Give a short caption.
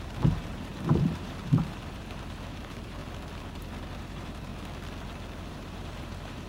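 Rain falling on a stopped car, heard from inside the cabin, over a low steady rumble.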